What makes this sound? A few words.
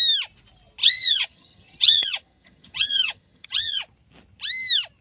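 kitten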